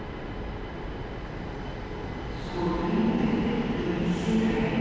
Borgerhout, Antwerp, Belgium - Track 23 Antwerp Central Train Station 20170223
Zoom H4n Quadrophonic, stereo onboard XY (front) + 2X external NT5 microphones (rear). Tascam DR-100 stereo onboard AB. Walking around track 23, within the bowels of the Antwerp Central train station.